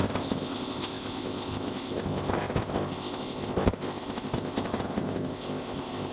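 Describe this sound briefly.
Freight train wagons passing at speed close by: a steady rush of noise with repeated knocks of wheels over the rail joints, and wind buffeting the microphone.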